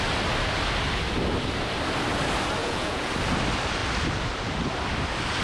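Ocean surf breaking and washing up a sandy beach in a steady rush, with wind buffeting the phone's microphone.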